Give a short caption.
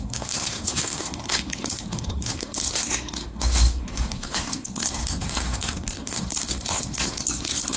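Clear plastic bags around bundles of banknotes crinkling and rustling as they are handled and turned over, in irregular crackles that come and go.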